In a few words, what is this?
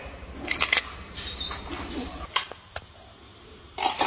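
gorilla chewing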